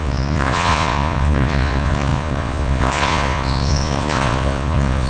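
Squash rally: three sharp smacks of racket on ball and ball on the walls, the loudest about half a second in, with short squeaks of shoes on the wooden court and a low crowd murmur in a large hall.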